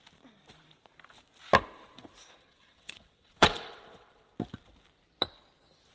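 Axes splitting firewood rounds on a chopping block: two loud chopping strikes about two seconds apart, the second the loudest, then a few lighter knocks of wood.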